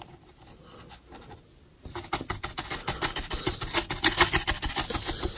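A small flat paintbrush dabbing and scrubbing gritty mud-texture paste onto a model diorama base, making quick, faint scratchy brush strokes. The strokes start about two seconds in after a near-quiet stretch and come rapidly until the end.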